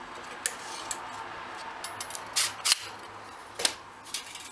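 Metal clinks and rattles from a galvanised wire-mesh Ugglan small mammal trap being handled, its hinged end and mesh body knocking as it is closed and lifted: several separate sharp clinks, the loudest about three seconds in.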